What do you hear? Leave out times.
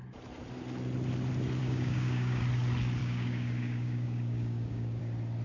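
Inboard engine of a Chris-Craft barrel back mahogany runabout running under way at a steady pitch, with water rushing along the hull.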